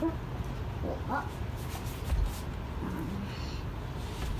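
A boxer dog whining in a few short, soft whimpers that rise in pitch, four times in a few seconds.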